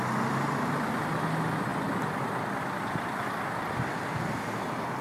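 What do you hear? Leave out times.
Steady road-vehicle noise.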